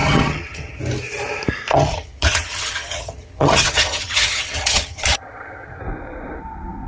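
Cardboard and paper target being handled at close range: rustling and scraping, with a sharp knock about one and a half seconds in. About two-thirds of the way through, the handling stops suddenly and gives way to a faint low hum.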